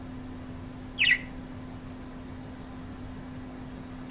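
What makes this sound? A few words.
budgie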